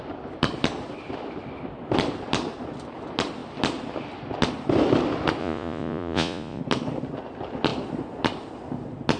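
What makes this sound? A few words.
fireworks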